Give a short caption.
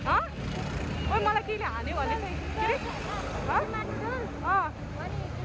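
Street traffic: a steady low rumble of passing motorcycles and cars, with short bursts of voices over it.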